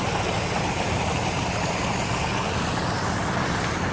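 Steady rushing outdoor noise with a faint, even low hum underneath, unchanging throughout.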